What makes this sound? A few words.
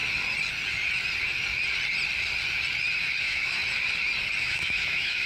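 waterfowl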